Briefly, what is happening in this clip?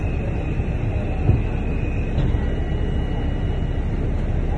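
Cabin rumble of a London double-decker bus standing at a stop with its engine idling.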